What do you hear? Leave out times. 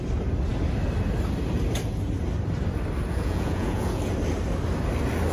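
Norfolk Southern freight train's loaded waste-container cars rolling past close by: a steady heavy rumble of steel wheels on rail with clickety-clack over the rail joints.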